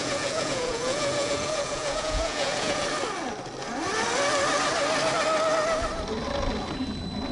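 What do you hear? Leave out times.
Electric motor and gear drivetrain of a 1/10-scale RC crawler whining as it climbs a dirt slope, the pitch rising and falling with the throttle.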